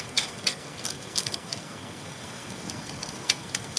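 A cardboard card box being cut open with a dull box cutter and handled: a quick run of short scratches and clicks in the first couple of seconds, and two more near the end, over a steady hiss.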